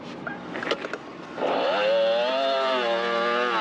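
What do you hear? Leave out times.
Talaria Sting electric dirt bike doing a burnout.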